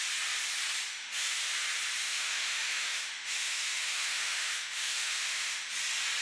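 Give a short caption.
Compressed-air paint spray gun hissing as it sprays, cut off and restarted several times, the hiss fading away before some of the breaks.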